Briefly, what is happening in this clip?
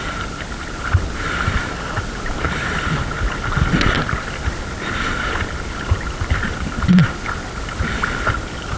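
Sea water sloshing and lapping against a camera riding at the surface, heard muffled, with a faint steady whine throughout and a few dull knocks.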